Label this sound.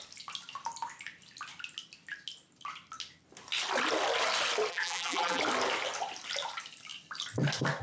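bath water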